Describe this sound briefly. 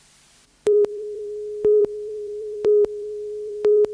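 Countdown-clock line-up tone on a broadcast news tape.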